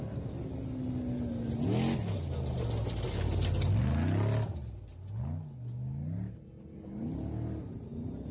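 Trophy truck engine revving at full throttle, its pitch climbing and dropping several times, with a loud rush of noise between about one and a half and four and a half seconds in, then shorter throttle blips near the end.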